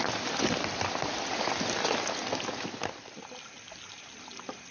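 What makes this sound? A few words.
water splashing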